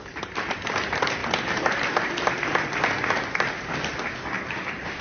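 Small audience applauding: many hands clapping together. It starts at once, then thins out near the end.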